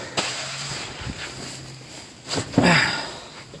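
Rustling of the ice shanty's fabric and knocks from its fold-up seat as it is flipped up and moved about, with a sharp click about half a second in. A louder rustle comes near three seconds in, with a short grunt.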